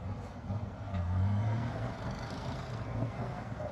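Heavy diesel engines of an excavator and a dump truck running in a steady low drone. The engines rev up about a second in, then ease back.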